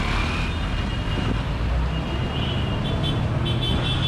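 Busy city street traffic: a steady rumble of engines and road noise from passing vehicles. In the second half, a short high-pitched tone sounds several times.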